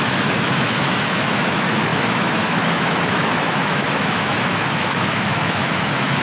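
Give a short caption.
Steady rain falling, a constant hiss with faint scattered drop ticks.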